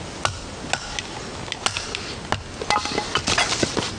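A wooden baton striking the spine of a Battle Horse Knives Battlelore fixed-blade knife to split a stick lengthwise: sharp, dry knocks at irregular spacing, about two a second, with a quicker run of cracks near the end.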